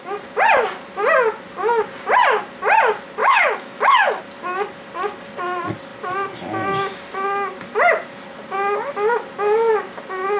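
A two-day-old Dalmatian puppy crying for its mother after straying from her side: repeated short squealing cries, about two a second, high and loud at first, then softer and lower from about halfway.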